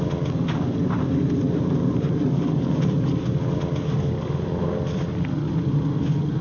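A motor running steadily, a low rumble with a hum. Over it come a few faint scuffs of footsteps on loose dirt as someone climbs.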